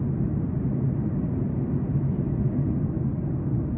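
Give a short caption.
Steady cabin drone of a Boeing 737-900ER in flight, heard from a window seat beside the engine: the CFM56-7B turbofan and the rushing airflow make an even, low rumble that does not change.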